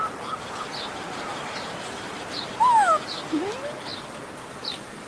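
Animal calls: short high chirps repeating every half second to a second, with a louder falling call about two and a half seconds in and a short rising call just after it.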